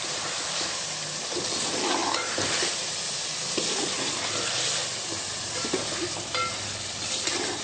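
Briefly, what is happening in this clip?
Chicken pieces and spice masala frying in oil in a metal pot: a steady sizzle, broken by irregular scrapes and knocks of a spoon stirring against the pot.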